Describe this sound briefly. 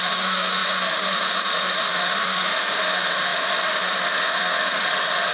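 RB Concepts C4 nitro two-stroke glow engine running at a high, steady idle on its first run while its carburetor is tuned.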